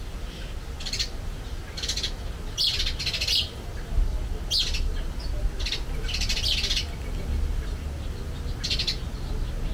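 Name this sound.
magpie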